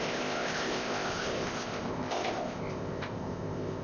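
Sliding classroom blackboard panels being moved along their runners: a steady rumbling scrape, loudest about two and a half seconds in.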